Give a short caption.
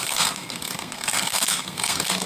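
Plastic 3x3 Rubik's cube being turned by hand, its layers clicking and clattering in quick bursts of turns with short pauses between.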